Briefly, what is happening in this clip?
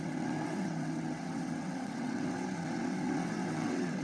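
Honda ATC 185 three-wheeler's single-cylinder four-stroke engine running under load in deep mud.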